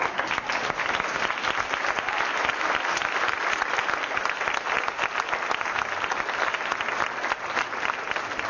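A crowd applauding with dense, steady clapping, loudest right at the start.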